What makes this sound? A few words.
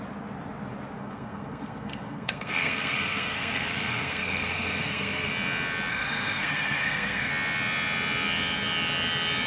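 hair clipper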